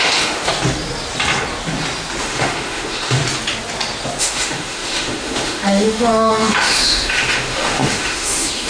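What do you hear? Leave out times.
Knife and fork tapping and scraping on a small plate as toy food is cut, many light irregular clicks.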